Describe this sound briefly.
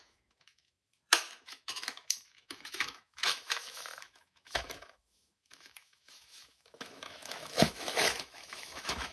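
Toy packaging being handled: clear plastic bags crinkling and cardboard tearing and rustling in irregular bursts, with sharp clicks, as a toy car and its parts are pulled from the box.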